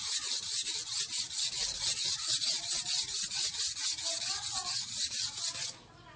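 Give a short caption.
Golok (machete) blade being sharpened by hand on a whetstone: rapid back-and-forth grinding strokes of steel on stone in long runs.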